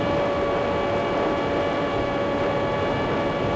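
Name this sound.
model aircraft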